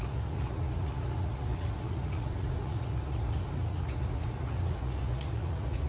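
Steady low mechanical hum with a slight regular pulsing, under faint scattered clicks and smacks of people eating by hand from plates.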